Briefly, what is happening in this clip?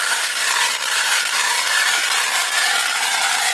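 Hand-cranked ice auger boring through clear black lake ice, its blades shaving the ice with a steady, continuous scraping grind.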